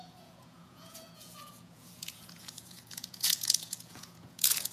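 Plastic trading-card pack wrapper crinkling and tearing as it is handled and ripped open by hand. The sharp crackles come in two clusters, about three and a half seconds in and again near the end.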